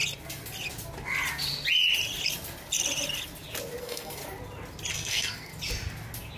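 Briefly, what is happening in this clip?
Several budgerigars chirping and warbling in short scattered calls.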